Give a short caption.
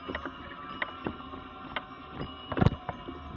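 Mobility scooter's electric motor running with a steady whine as it rolls along a pavement of paving slabs, with sharp knocks and rattles as it jolts over the joints.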